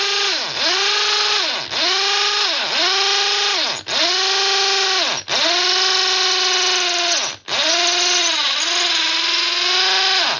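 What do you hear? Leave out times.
Corded electric drill boring a long drill bit into a concrete block to make a guide hole. The motor's pitch rises and falls in quick repeated surges.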